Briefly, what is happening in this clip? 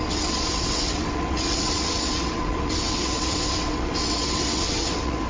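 Aerosol spray-paint can spraying in many short bursts of hiss, with brief pauses between passes, over a steady hum.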